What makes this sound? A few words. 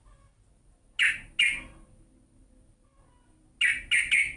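bird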